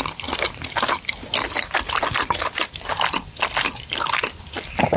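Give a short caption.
Close-miked eating sounds: wet chewing and smacking of spicy seblak, with meatballs and noodles in a thick broth. The mouth clicks come quickly, one after another, all through.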